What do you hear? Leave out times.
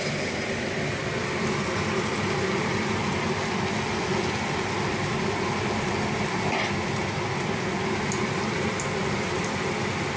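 Battered chicken pakora pieces deep-frying in hot oil in a steel wok: a steady sizzle.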